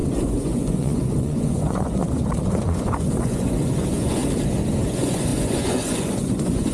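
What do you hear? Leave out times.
Steady wind buffeting the camera microphone as a snowboarder rides fast down a groomed piste, with the hiss of the snowboard sliding over packed snow.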